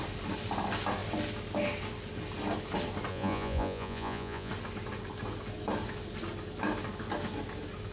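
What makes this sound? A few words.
stirring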